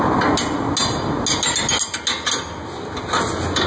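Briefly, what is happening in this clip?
Metal-on-metal clanks and clicks from a long wrench worked on the 17 mm caliper bracket bolts of a Subaru Outback front brake.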